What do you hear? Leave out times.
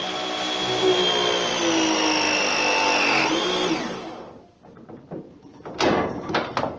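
Battery-powered pipe press tool running a press cycle on a pipe fitting.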